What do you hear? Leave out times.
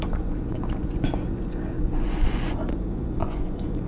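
Close-up chewing of noodle soup with chicken, with many small wet mouth clicks.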